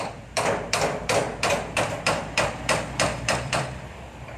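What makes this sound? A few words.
hammer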